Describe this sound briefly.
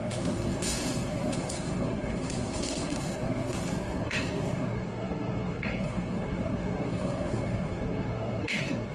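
Knife blade clicking against a ceramic plate while soft processed cheese is cut into cubes: about six sharp clicks spread out, with light scratchy rustling of the foil wrappers in between. A steady hum runs underneath.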